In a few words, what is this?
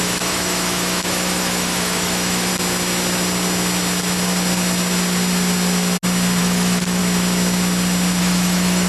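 electrical hum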